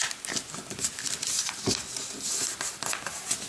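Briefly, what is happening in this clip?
Origami paper rustling and crinkling as it is folded by hand, with irregular short scrapes as fingers press and run along the creases.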